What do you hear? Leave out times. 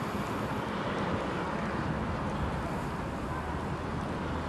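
Steady low engine drone over a broad background rush of outdoor noise.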